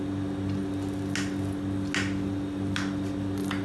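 A kitchen knife cutting through soft semolina dhokla and clicking against the ceramic plate beneath: four sharp clicks, under a second apart, over a steady low hum.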